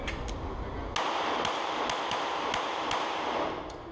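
A quick string of about six pistol shots, roughly half a second apart, echoing off the concrete-block walls of an indoor range, fired in an IDPA stage just after the shot timer's start beep.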